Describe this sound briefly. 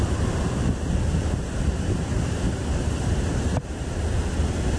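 Wind buffeting the action camera's microphone in a steady low rumble.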